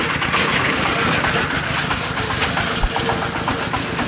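An engine idling steadily, with plastic bags crinkling and small clicks as duck eggs are bagged close by.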